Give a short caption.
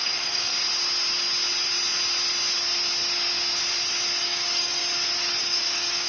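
DCA electric handheld router running steadily at speed while its bit cuts into a wooden board: a loud, even motor whine over the hiss of wood being cut.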